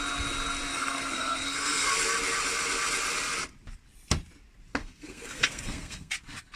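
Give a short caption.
Battery drill spinning a motor armature, with a hand file held against the copper commutator to skim off corrosion and carbon-brush tracks.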